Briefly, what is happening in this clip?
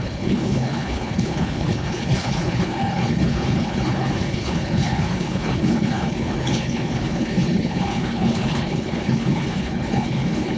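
Express train running over a river bridge, heard from on board: a steady rumble of wheels on rail with faint scattered clicks.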